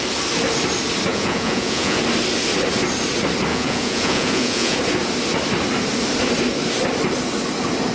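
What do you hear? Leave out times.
R68 subway train pulling out and accelerating.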